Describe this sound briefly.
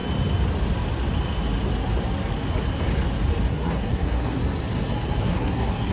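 Steady low rumble of road traffic and idling vehicles.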